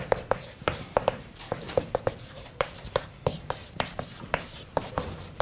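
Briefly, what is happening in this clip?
Chalk writing on a blackboard.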